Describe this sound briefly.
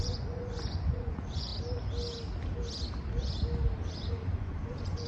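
Songbirds twittering.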